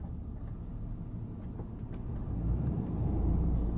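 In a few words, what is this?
vehicle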